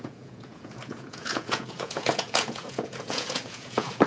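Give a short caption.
Trading-card boxes and packaging being handled.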